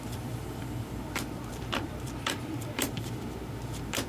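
Light, sharp clicks of trading cards being handled, about five of them at uneven intervals, over a low steady hum.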